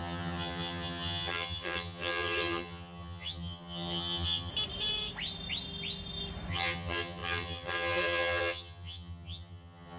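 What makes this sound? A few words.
tractor horn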